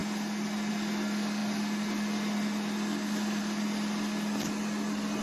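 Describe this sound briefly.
Laresar Evol3 robot vacuum running, a steady motor hum and whir, with a few brief knocks scattered through.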